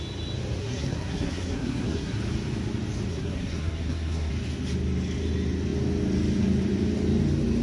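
A motorbike engine running with a steady low drone that grows louder in the last couple of seconds.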